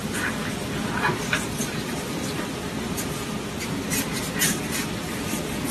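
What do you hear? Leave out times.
Palms rolling a thin rope of pie dough on a silicone baking mat: soft, scratchy rubbing strokes scattered through.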